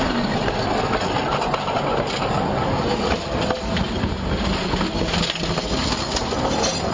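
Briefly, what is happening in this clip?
Narrow-gauge railway cars rolling directly overhead: steel wheels rumbling loudly on the rails, with irregular sharp clicks and clatter as the wheel sets pass.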